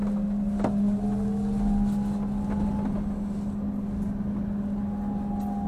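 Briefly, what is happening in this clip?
Trolleybus running, heard from inside: a steady deep hum from its electrical equipment.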